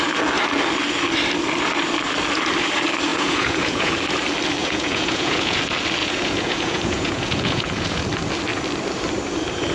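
Gravel bike tyres rolling downhill over a loose, rough gravel and sand trail: a steady crackle of grit and small stones under the tyres, with a low steady hum of the tyres on the ground.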